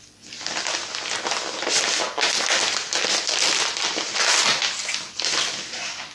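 Packaging crinkling and rustling in irregular bursts as a cross-stitch kit is unwrapped and handled.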